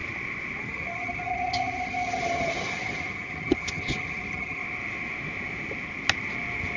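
Common loon giving its wail: one long, nearly level note that swells in about a second in and fades out about two seconds later, with fainter repeats near the middle and the end. A steady high buzz runs underneath, and a few sharp clicks break in.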